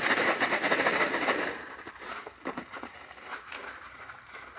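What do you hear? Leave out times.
Small plastic pearl beads pouring out of balloon stress balls and clattering into a glass bowl of slime, in three bursts of rattling.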